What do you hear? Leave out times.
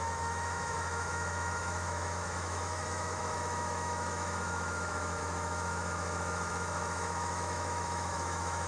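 Farmall 560 tractor's six-cylinder propane engine idling steadily.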